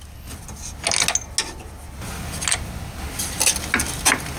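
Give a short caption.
Hand socket ratchet clicking in runs of quick even clicks as it turns the engine mount bolts, with scattered metallic knocks of the tool on the bracket.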